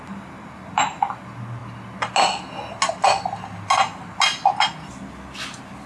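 Glass measuring jugs being handled and set down on a hard countertop: a quick run of about a dozen sharp clinks and knocks.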